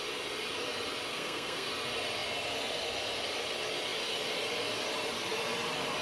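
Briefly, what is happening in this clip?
Counter-rotating brush (CRB) carpet scrubbing machine running steadily, its brushes working pre-spray into urine-soaked carpet.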